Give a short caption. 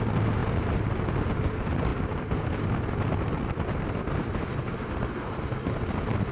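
Wind rushing over the microphone of a moving motorcycle, with the steady drone of the Kawasaki Versys 650's parallel-twin engine beneath it.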